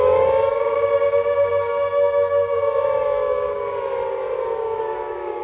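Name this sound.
air raid siren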